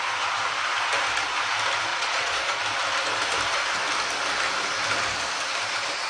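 Model Class 312 four-car electric multiple unit running on model railway track under DCC control: a steady, even running noise from the wheels and motor.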